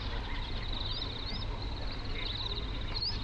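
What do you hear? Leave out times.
A flock of flamingos honking across a lake in a dawn chorus.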